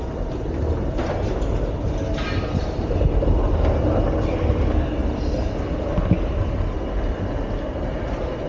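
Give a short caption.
Steady low rumble of an underground metro station, with a few short knocks and clicks.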